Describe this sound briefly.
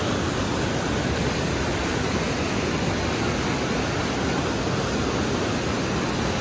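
Whitewater rapids of the Ruskeala waterfalls rushing over rocks, a loud, steady, unbroken rush of water.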